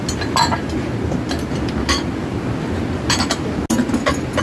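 Utensils clinking against rice bowls during a meal: a scatter of short, sharp clinks at irregular intervals, the loudest about half a second in.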